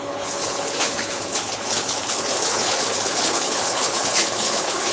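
Flood coolant spraying from a hand-held hose nozzle inside the enclosure of a Tormach 1100MX CNC mill: a steady gushing hiss that comes up about half a second in, over a faint steady hum.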